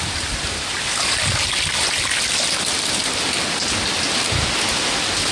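Muddy pond water splashing and pouring through a mesh scoop net as it is lifted from a shallow pool, starting about a second in, then trickling and dripping, with a couple of dull thuds.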